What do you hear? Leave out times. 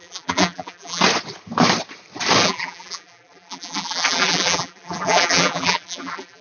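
Plastic bubble wrap crinkling and rustling in irregular bursts as it is cut open with a utility knife and pulled apart.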